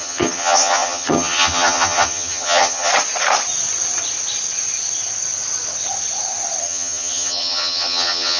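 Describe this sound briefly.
Stainless steel bowl clinking and rattling as sugar-coated winter melon strips are tossed in it, over crickets chirring steadily in the background.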